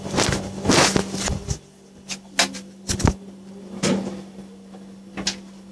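Handling noise on the recording device: irregular knocks and rubbing, dense for about two seconds and then thinning to a few separate clicks, over a steady low hum.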